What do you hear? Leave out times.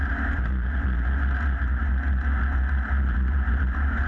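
Off-road race car's engine running hard at racing speed across dirt, picked up by a camera mounted on the car, with a strong steady low rumble from vibration and wind on the microphone.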